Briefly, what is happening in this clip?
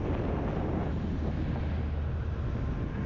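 Wind rushing over the microphone with road noise from riding at speed on an electric micro-mobility vehicle through car traffic.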